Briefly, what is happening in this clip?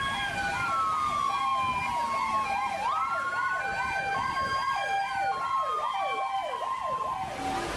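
Steady rain hiss.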